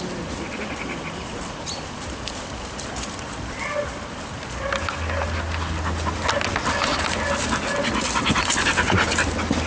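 Dogs panting close by, with scattered clicks and rustles that get busier from about five and a half seconds in.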